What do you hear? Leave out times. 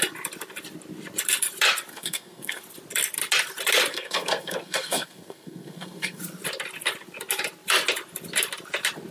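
Small metal clicks and taps as hair-pin cotter pins are worked into the screws joining a gas grill's metal cross member to its stainless burner tubes.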